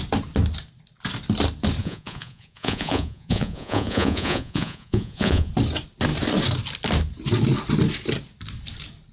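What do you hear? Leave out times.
Packaging being torn open and crinkled in irregular short bursts, with occasional thunks: plausibly the wrapping and cardboard of a Topps Tribute trading-card case or its boxes.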